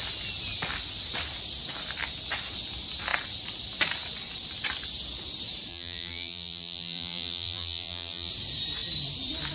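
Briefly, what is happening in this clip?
A steady, high-pitched insect chorus from the surrounding trees.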